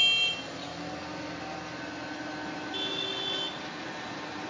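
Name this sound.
crane engine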